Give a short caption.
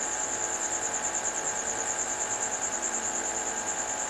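Steady machine hum with a constant high-pitched whine, unchanging throughout.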